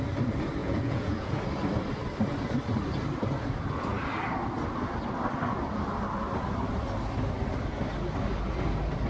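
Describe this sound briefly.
Street traffic noise: a steady rumble of passing cars and engines, with faint voices in the background.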